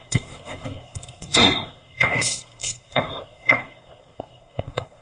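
Pestle knocking against a flat stone mortar (cobek) as garlic, salt and coriander seed are crushed: a handful of sharp, irregularly spaced knocks, each with a short ring.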